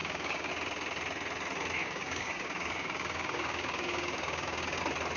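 Tractor's diesel engine idling steadily.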